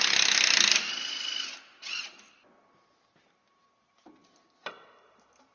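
Cordless power driver running hard for about a second to back off the bolt of a spring-loaded T-bolt hose clamp, then a lighter whirr of the motor and a second short run. After that come a few faint clicks and knocks.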